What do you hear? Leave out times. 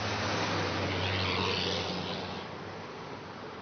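Road traffic going by on a busy road.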